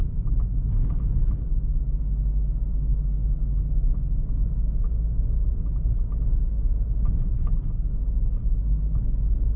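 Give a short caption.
Ford Ranger 2.2 four-cylinder turbodiesel running at low speed, heard from inside the cab, with a steady low drone and tyre rumble from the rutted dirt track.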